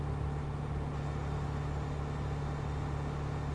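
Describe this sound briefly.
Mitsubishi Lancer Evolution engine idling, a steady low hum that holds one pitch with no revving.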